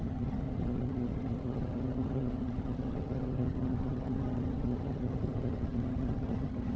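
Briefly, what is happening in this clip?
Snowmobile engine running at a steady cruising speed: one unchanging engine note over a low rumble, with no revving or change in pitch.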